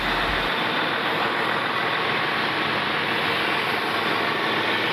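Heavy-equipment diesel engine running steadily at close range, a dense even noise. A deep low hum under it drops out about half a second in.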